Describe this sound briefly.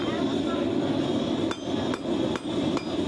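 Hand hammer striking a red-hot horseshoe rasp on an anvil, forging it into a blade.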